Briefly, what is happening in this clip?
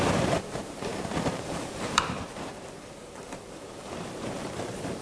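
Close-miked handling of soft pumpkin leaves as they are folded around food into ssam wraps.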